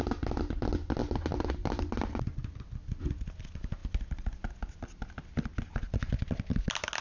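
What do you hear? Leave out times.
Beads of a beaded bracelet clicking and rattling softly against each other close to the microphone.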